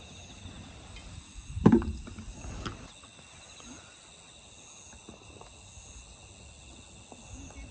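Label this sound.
beer bottle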